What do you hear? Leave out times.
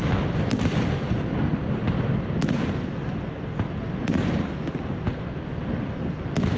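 Aerial firework shells bursting: about eight sharp bangs at irregular gaps, each trailing off in a short echo, over a steady low rumble.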